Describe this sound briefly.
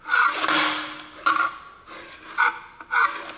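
The spring-loaded metal blade guard of an old Rockwell circular saw being worked back and forth by hand, rubbing and scraping metal on metal in repeated strokes, with a few sharp clicks. The guard moves stiffly and dry, in need of lubrication.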